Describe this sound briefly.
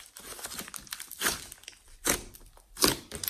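Glossy slime mixed with foam beads being squeezed and kneaded by hand: irregular sticky crackling and crunching, with a few sharper bursts.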